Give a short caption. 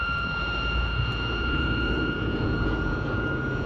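Boeing B-17 Flying Fortress's four Wright Cyclone radial engines droning steadily as the bomber makes a low pass. A steady high-pitched whine sits above the engine sound.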